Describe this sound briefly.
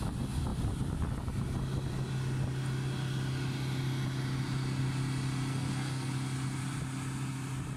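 Boat motor running at a steady pitch with wind rumbling on the microphone.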